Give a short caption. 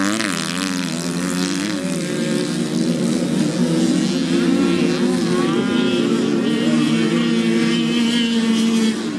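Several moped-class motocross bikes racing, their small two-stroke engines revving up and down and overlapping one another.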